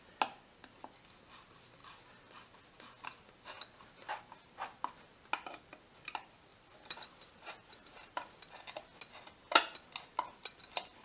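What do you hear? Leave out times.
Small steel screws and a screwdriver clicking and clinking against a motorcycle gearbox casing as the cover screws are put in and tightened.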